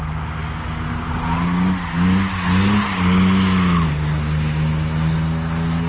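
A car engine passing close by, its note climbing and wavering as it nears and loudest in the middle. Its pitch drops about four seconds in, and it runs on steadily as it goes away.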